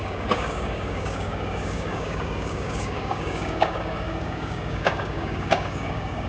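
A steady low mechanical hum, like an engine or motor running, with a handful of short sharp clicks or knocks at irregular intervals.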